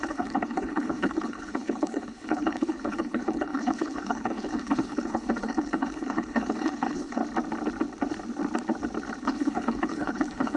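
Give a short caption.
Mountain bike riding along a leaf-covered forest dirt track, heard through the bike-mounted camera: a steady rumble of tyres on rough ground with a dense, constant rattle.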